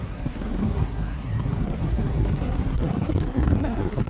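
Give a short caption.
Loud, steady low rumble of wind buffeting a fast-moving camera's microphone.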